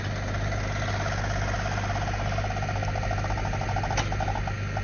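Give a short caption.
Heavy wrecker tow truck's diesel engine idling steadily, a constant low hum.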